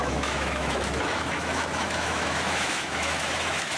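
Wheel loader's diesel engine running with a steady low hum as its bucket pushes into a small brick building, over dense crackling and crunching of breaking masonry and debris.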